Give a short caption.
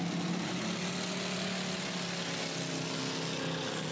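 Engines of several junk cars racing on a dirt track, running hard together with their pitch rising and falling as they accelerate and lift, over a constant loud rush of noise.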